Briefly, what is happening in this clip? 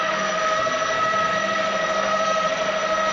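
Small helicopter in flight heard from inside the cabin: a steady whine over a constant rushing hiss, unchanging in pitch and level.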